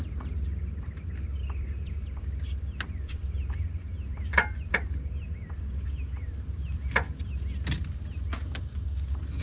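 Sharp knocks and clicks of gear being handled in a small boat, over a steady low rumble; the loudest are a pair about four and a half seconds in and another about two and a half seconds later.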